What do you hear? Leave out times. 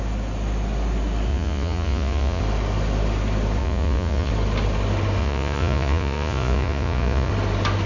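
Bobcat E19 mini excavator's diesel engine running steadily under hydraulic load.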